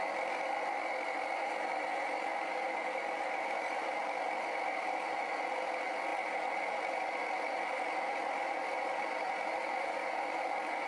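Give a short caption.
Gas burner of a homemade mini melting furnace running steadily: a loud, even rush of flame.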